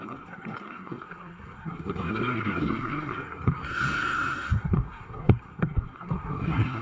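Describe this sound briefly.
Scuba regulator breathing underwater.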